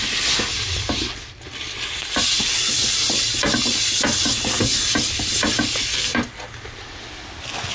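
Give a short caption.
Pork neck sizzling on a hot pan, with a steady hiss and fat spitting in sharp crackles and pops.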